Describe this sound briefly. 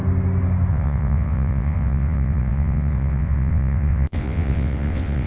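A diesel train engine runs steadily with a low, fast-pulsing hum.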